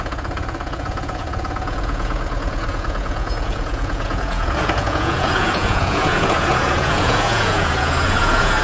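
Diesel engine of a loaded Hoa Mai light dump truck working under load as the truck reverses up a heap of loose soil. It gets louder about one and a half seconds in and again about halfway, as it revs harder to climb.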